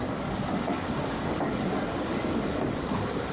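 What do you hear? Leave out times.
Railway carriage running along the track, heard close up from its open window: a steady rumble with the wheels clattering over the rails.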